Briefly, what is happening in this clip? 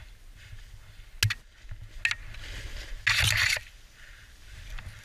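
Snowboard riding through deep fresh powder.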